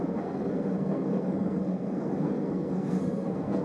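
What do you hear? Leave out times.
Diesel railcar running along the track, heard from inside the car: a steady running hum with wheel clicks over the rail joints.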